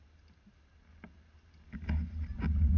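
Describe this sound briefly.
City street traffic heard from a bicycle stopped at a red light.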